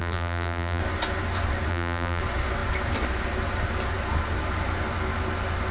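A few small, crisp crunches as a cream-filled cinnamon cereal piece is bitten in half and chewed, the clearest about a second in, over a steady low hum.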